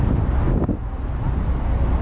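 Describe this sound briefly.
Wind buffeting the microphone on a ship's open deck.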